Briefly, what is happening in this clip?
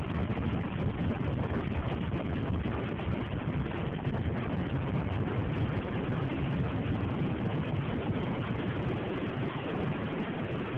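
Suzuki TL1000R's V-twin engine running at road speed under a steady rush of wind noise.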